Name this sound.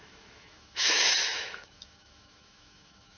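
woman's voice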